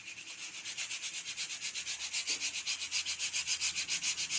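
Pressure cooker's weight valve rattling as it releases steam, a rapid pulsing hiss at about eight pulses a second that grows steadily louder. Pressure has built up inside the cooker.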